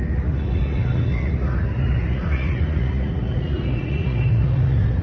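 Outdoor background noise: a steady low rumble like distant road traffic, with a few short high-pitched calls.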